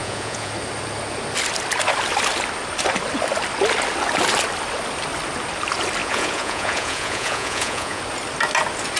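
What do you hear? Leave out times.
Stream water running steadily.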